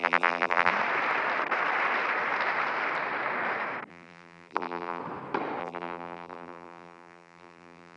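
Audience applauding, stopping abruptly about four seconds in. A sharp knock follows, then a shorter burst of applause that fades away.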